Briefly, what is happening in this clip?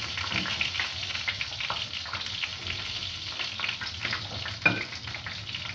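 Chicken feet, beef and fish frying together in a pan: a steady crackling sizzle.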